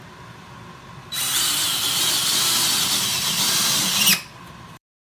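A power tool runs for about three seconds, starting abruptly about a second in and stopping near the end; after it the sound cuts off completely.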